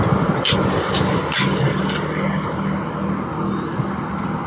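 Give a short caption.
A single shot from a .177 Reximex Throne Gen-2 PCP air rifle.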